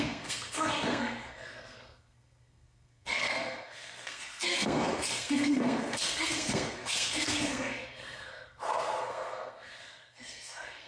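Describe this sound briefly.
A woman breathing hard in quick, forceful exhalations during fast V-mountain climbers.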